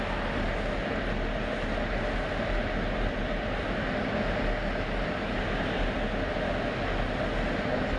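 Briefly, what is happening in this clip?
Steady running noise inside a CRH high-speed train cruising at about 305 km/h: an even low rumble with a rush of air and track noise, with no change in pitch or level.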